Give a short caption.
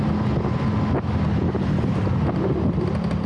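Wind rushing over the microphone of a moving vehicle on the road, over a steady engine drone.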